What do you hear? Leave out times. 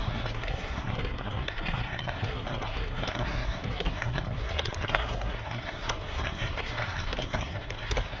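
Wind buffeting a GoPro's microphone during a mountain-bike ride, a steady low rumble, over a constant rattle of many small clicks from the tyres and bike on a rough dirt track.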